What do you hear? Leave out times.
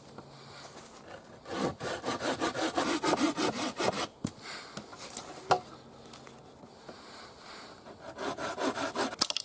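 Folding hand saw cutting through a wooden pole in quick, regular back-and-forth strokes.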